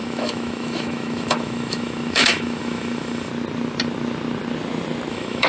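Sharp clicks and clacks of hand tools working on the mower: a socket driver on the engine's mounting bolts, then the tool at a plastic work table. A loud double clack comes about halfway through and another single clack near the end, with fainter ticks between, over a steady low hum.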